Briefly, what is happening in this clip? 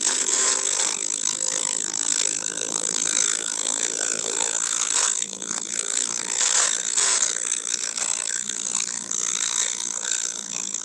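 Cabin sound of a Porsche 911 Carrera 4S (992) at speed on a soaking-wet track: a steady, loud hiss of tyre spray and wind over the faint note of its twin-turbo flat-six.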